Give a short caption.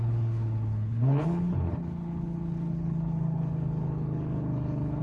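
Straight-piped V6 of a 2011 Infiniti M37x (catless downpipes, muffler and resonator deleted), heard from inside the cabin while driving.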